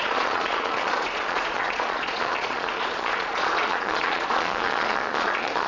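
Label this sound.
crowd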